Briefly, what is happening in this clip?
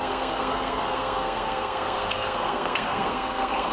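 A steady mechanical drone: an even airy rush with a hum over it, and a few light knocks.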